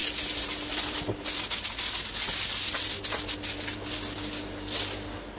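Aluminium foil crinkling and crackling as it is pulled over a glass baking dish and pressed down around its edges.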